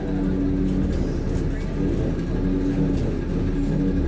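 Steady low engine and road rumble heard from inside a moving vehicle, with indistinct voices over it.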